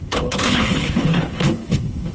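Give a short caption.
A long metal ladle stirring potato strips in a pot of hot water and lifting them out, with water splashing and draining back off the ladle.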